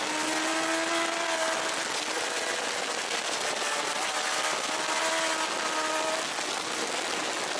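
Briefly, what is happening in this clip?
JSB1000 superbike engine heard at race speed from an onboard camera, with constant wind rush over it. The engine note sinks as the bike slows for a corner.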